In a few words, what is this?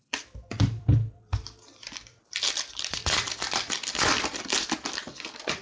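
card pack wrapper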